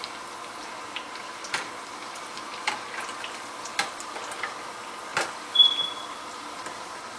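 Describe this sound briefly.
Egg rolls deep-frying in hot oil in a stainless steel pot: a steady hiss of bubbling oil with scattered pops.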